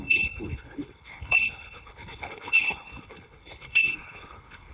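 A handheld metal detector gives four short, high beeps at an even pace, about one every 1.2 seconds, as it is swept over the ground. A dog pants between the beeps.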